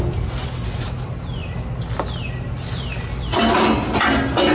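Thin sheet-metal shroud on an air compressor rattling and scraping in several bursts as it is worked loose, starting about three and a half seconds in, after a single knock at the start. Three short falling bird chirps come in between.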